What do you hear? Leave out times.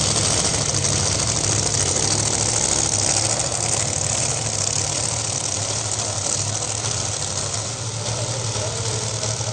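Pro Mod drag racing cars' engines at the starting line.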